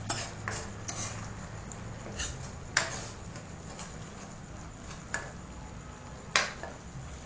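Metal spoon stirring and scraping thick masala paste around a metal kadhai, with scattered sharp clinks of spoon on pan, the loudest about three seconds in and again about six and a half seconds in.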